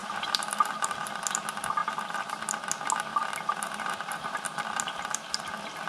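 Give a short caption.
Thin stream of water running from a mixer tap into the sink basin, heard close from inside the sink. Scattered small splashes and drips break in as a cat's paw dabs into the stream.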